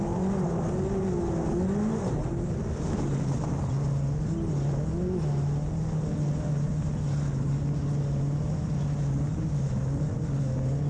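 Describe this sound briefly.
Off-road race buggy's engine running hard, heard from on board.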